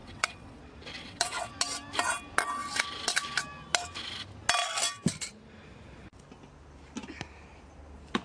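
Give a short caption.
Dishes and cutlery clinking: repeated sharp metal or glass strikes, some leaving a short ringing tone.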